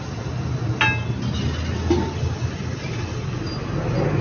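A steel ladle clinks once against metal cookware with a short ring about a second in, followed by a softer knock, over a steady low hum.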